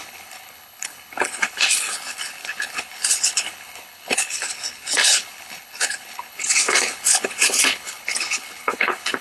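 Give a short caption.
Hands handling a paper envelope and small carburetor gaskets: irregular light rustles, scrapes and taps, with a few sharper clicks.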